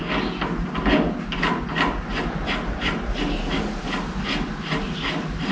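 Left-hand-threaded arbor nut being spun by hand onto a brake lathe's threaded arbor: a soft metal-on-metal rasp of the threads, in quick repeated strokes about three a second.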